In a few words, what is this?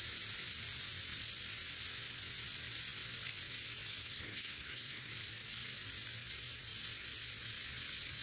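insects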